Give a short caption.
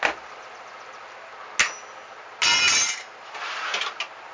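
Hand tools and a cordless drill being set down one at a time on a wooden workbench: a series of separate wooden knocks and metal clinks, about a dozen in all.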